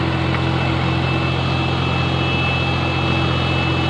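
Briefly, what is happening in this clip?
Engine running steadily at constant revs.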